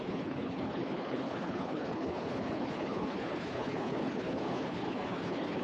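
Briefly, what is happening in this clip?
Ocean surf washing onto a beach: a steady, unbroken rush of breaking waves.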